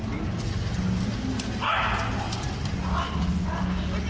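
A small dog barks once, sharply, about two seconds in, over distant chatter.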